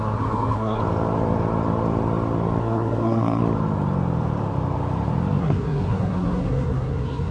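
A motor engine running steadily, its pitch dipping and then climbing back about halfway through.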